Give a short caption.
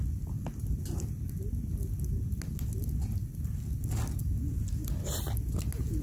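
Steady low wind rumble on the microphone, with scattered light clicks and taps.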